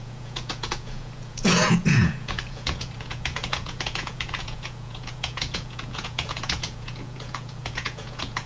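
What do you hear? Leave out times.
Typing on a computer keyboard: a run of quick keystrokes.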